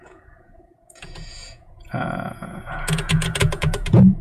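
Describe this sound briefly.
Typing on a computer keyboard.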